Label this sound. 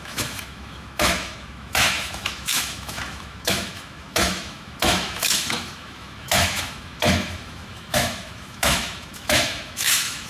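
adze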